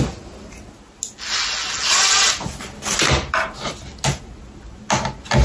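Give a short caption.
Cordless drill-driver and screws being worked into a wooden duckboard gate: quiet scattered knocks and clicks of tool and wood.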